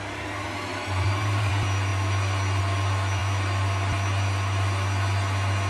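Stand mixer running on speed 3, its whisk beating eggs for sponge cake batter. A steady motor hum that gets louder about half a second in, with a few faint ticks.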